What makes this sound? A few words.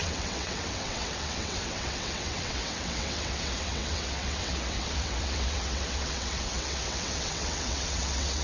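slingshot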